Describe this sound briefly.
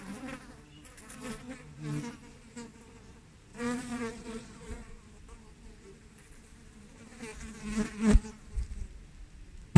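Flying insects buzzing in passes that come and go, the pitch wavering as they fly about.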